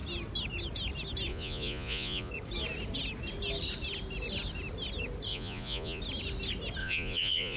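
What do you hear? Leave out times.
Blackbird nestlings begging at the nest.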